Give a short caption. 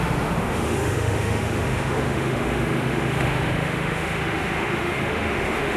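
Busy city street traffic: vehicle engines running and passing, with a steady wash of road noise.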